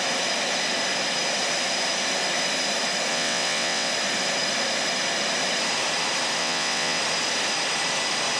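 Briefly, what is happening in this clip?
Fighter jet engines running at taxi power on an F/A-18F Super Hornet: a steady turbine whine made of several high tones over a broad rush of jet noise.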